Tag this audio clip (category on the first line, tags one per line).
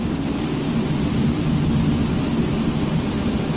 Soundscapes > Nature
weather-data
artistic-intervention
field-recording
modified-soundscape
Dendrophone
raspberry-pi
soundscape
natural-soundscape
alice-holt-forest
nature
phenological-recording
data-to-sound
sound-installation